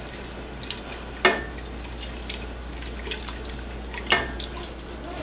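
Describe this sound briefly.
Silicone spatula stirring and scraping tomato paste into wine in a stainless steel stockpot, with a few scattered knocks and scrapes against the pot.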